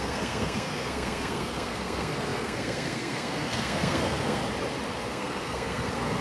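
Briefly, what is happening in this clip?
Small waves breaking and washing up a sandy beach in a steady rush of surf.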